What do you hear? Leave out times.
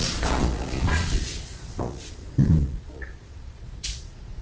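A few soft low thumps and one sharp light click: bare feet on the training mat and wooden jo staffs being handled and touched together.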